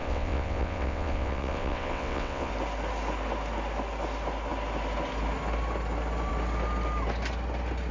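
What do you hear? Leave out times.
Caterpillar D6D crawler's 10.5-litre 3306 turbo diesel running steadily under load as it pulls a trailed subsoiler through stubble.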